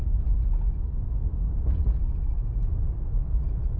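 Road and engine noise heard inside the cabin of a car moving at speed: a steady low rumble.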